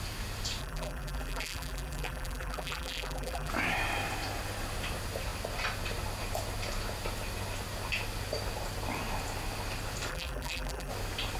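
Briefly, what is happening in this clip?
Hot oil crackling and popping in a saucepan as battered whiting fillets deep-fry, in sparse irregular clicks over a steady low hum.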